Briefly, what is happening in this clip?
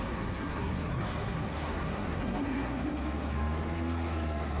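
City transit bus diesel engines running as buses pull in and out of stops.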